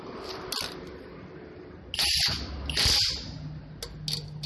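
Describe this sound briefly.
Cordless impact wrench hammering on a car wheel's lug nuts, tightening them in three short runs.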